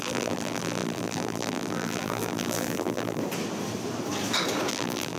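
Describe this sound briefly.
Candlepin bowling alley noise: balls rolling along the wooden lanes in a steady rumble, with pins clattering and knocking now and then.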